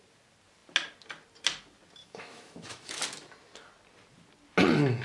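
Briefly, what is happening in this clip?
AA batteries clicking and rattling as they are pushed into the plastic battery compartment of a budget LED video light, with a few sharp clicks.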